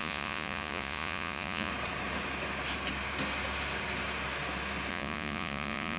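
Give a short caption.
Diesel engine of a Hyundai R245LR Smart Plus long-reach excavator running steadily.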